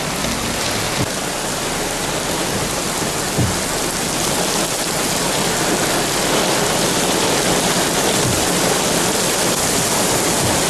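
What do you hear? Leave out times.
Torrential rain pouring down in a steady, loud hiss.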